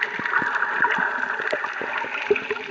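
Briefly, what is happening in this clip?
Underwater ambience picked up by a submerged camera: a steady muffled rush of moving water, with many scattered sharp clicks and crackles and irregular low gurgles.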